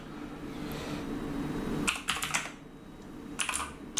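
Typing on a computer keyboard: a few quick runs of keystrokes in the second half as a command is entered. Before them, a steady rushing noise swells for about two seconds and cuts off suddenly.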